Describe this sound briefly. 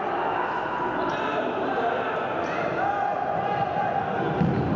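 Futsal ball being kicked and bouncing on a sports-hall floor, with players shouting, all echoing in a large hall.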